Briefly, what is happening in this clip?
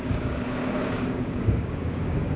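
Diesel engine of a Mack McNeilus front-load garbage truck running steadily, heard from inside the cab.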